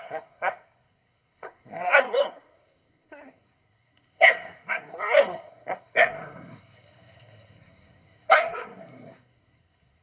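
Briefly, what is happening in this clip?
A young dog barking in short, sharp bursts at a gecko it is pawing at.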